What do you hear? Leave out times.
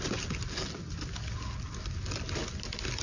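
Rustling and crinkling of a cloth bag and woven plastic basket being handled.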